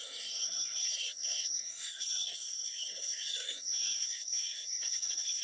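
Handheld rotary tool with a sanding drum sanding a wooden sword grip: a high motor whine whose pitch sags and recovers over and over.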